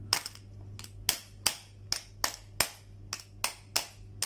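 Repeated light, sharp taps, about three a second and evenly spaced, driving a ball bearing down onto a ceiling fan motor's shaft to seat it in its place.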